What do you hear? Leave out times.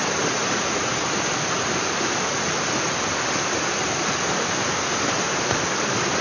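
Steady rushing of running water, like a forest stream.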